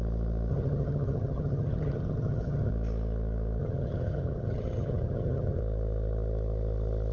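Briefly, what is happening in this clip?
Fiat 500 Abarth's turbocharged 1.4-litre four-cylinder, fitted with a catless downpipe and a twin-muffler cat-back exhaust, heard from inside the cabin.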